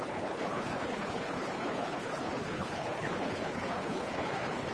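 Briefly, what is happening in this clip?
River water rushing over rocks and rapids: a steady, even rush of flowing water.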